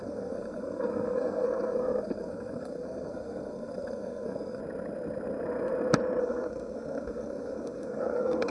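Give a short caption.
Wind and tyre noise from a bicycle riding a paved path, picked up by a bike-mounted camera, with a few sharp clicks.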